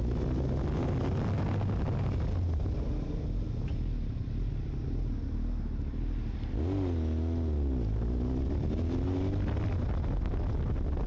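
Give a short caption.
Motorcycle engine revving up and dropping in pitch several times as it pulls away and shifts through the gears.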